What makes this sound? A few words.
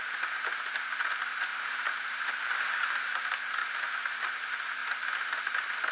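static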